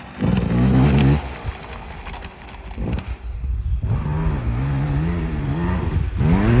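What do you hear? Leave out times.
Enduro dirt bike revving in bursts as it is ridden through deep mud, the engine note climbing, cutting back and climbing again several times. A few scrapes and knocks come first, before the engine is heard.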